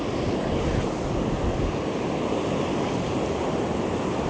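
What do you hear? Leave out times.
Shallow surf washing and foaming around a wader, with wind rumbling on the microphone.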